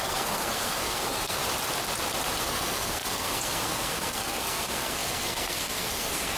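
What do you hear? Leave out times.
Steady hiss of rain falling during a severe thunderstorm, with a few faint scattered drop ticks.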